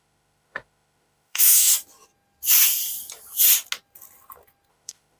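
Plastic cola bottle's screw cap being twisted open, the carbonation escaping in three loud hisses starting about a second in, the middle one longest, followed by a sharp click and small ticks of the cap.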